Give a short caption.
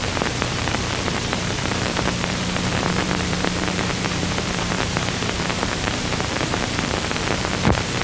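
Steady static hiss with a faint low hum from a blank stretch of analog videotape, broken by three sharp clicks.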